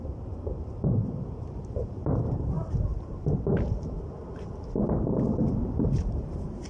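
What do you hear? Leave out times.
Distant fireworks salute.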